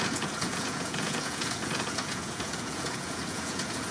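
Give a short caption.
Steady rushing hiss of water, with scattered faint ticks through it.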